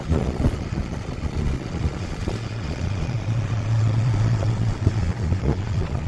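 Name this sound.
truck engine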